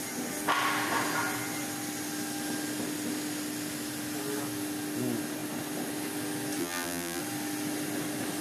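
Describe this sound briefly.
A Blue Elephant 2131 ATC CNC router's spindle runs steadily, its bit cutting letter shapes into a board, with a constant hum under the cutting noise.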